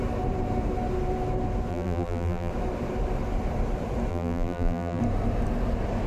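Steady loud low rumble with a faint, even hum over it.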